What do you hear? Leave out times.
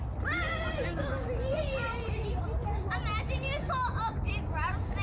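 Children shouting and calling out as they run off.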